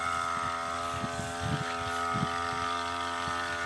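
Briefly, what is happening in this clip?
Engine of a motorised crop mist sprayer running steadily while spraying cotton, a constant even-pitched drone that swells slightly a few times.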